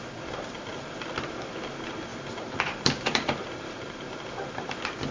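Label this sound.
laptop bezel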